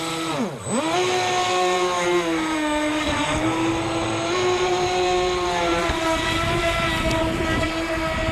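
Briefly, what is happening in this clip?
Electric motor of an AquaCraft MiniMono RC speedboat running with a steady high whine.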